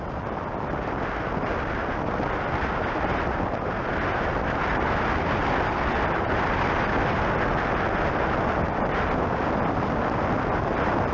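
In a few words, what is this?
car wind noise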